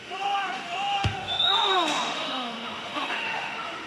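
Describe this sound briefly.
Spectators and coaches shouting and calling out over one another in a gym during a wrestling match, with four dull thumps spread through it.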